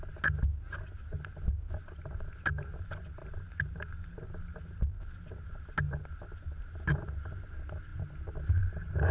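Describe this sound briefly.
Low rumbling handling and wind noise from a camera mounted on a paintball marker as the player walks, with sharp pops scattered irregularly throughout.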